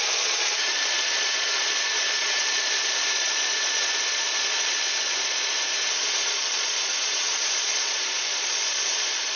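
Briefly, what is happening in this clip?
Electric sanders running with wood being sanded.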